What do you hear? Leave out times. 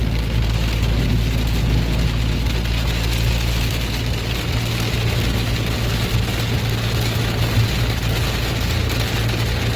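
Heavy rain pelting a moving car's roof and windshield, heard from inside the cabin, over a steady low hum of the engine and tyres on the wet road.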